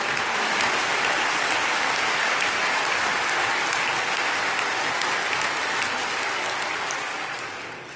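Sustained applause from the assembled members of parliament, a dense steady clatter of many hands clapping that dies away near the end.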